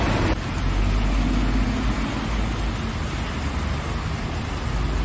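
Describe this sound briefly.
Street traffic noise: a steady low rumble and hiss of road vehicles.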